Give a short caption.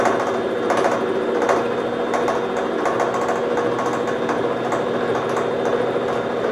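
Milling machine running a gear cutter through a spur gear built up with silicon bronze weld, with coolant flowing over the cut.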